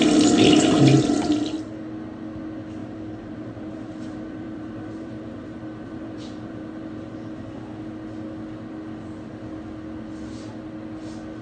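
A tap running into a sink, cutting off suddenly about a second in. After that, a quiet room with a steady low hum and a few faint clicks.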